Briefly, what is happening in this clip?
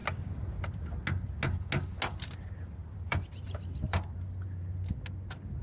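Sharp, irregular metal taps of a hammer driving a screwdriver against the caps on a carburetor's idle mixture screws, a few dozen light clicks scattered throughout.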